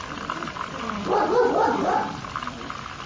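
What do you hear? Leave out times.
Chicken crackling and sizzling steadily in the hot oil of a FryDaddy electric deep fryer.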